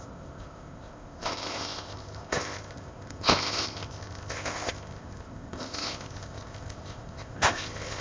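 Plastic bags of rubber bands crinkling and rustling as they are handled, in several stretches. Sharp knocks break in a few times, the loudest about three and a half seconds in and twice near the end, as things are set down on a glass tabletop.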